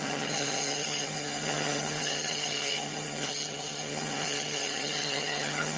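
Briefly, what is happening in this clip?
Belt grinder running, its sanding belt grinding a knife's white handle pressed against it: a steady motor hum under a rasping hiss that dips briefly now and then as the handle is shifted.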